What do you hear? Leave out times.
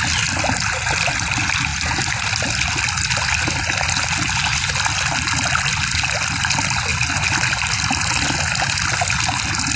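Water trickling steadily, a continuous fine splashing hiss.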